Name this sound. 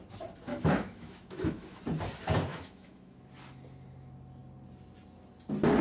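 knocking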